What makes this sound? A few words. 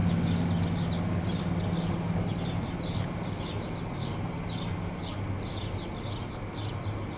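engine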